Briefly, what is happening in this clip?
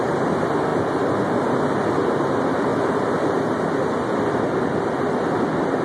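Bombardier MR-73 rubber-tyred metro car heard from inside, pulling away and running through the tunnel.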